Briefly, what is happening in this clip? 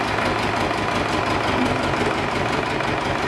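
Ursus C-328 tractor's two-cylinder diesel engine running steadily at low revs with an even, rhythmic pulsing as the tractor drives slowly.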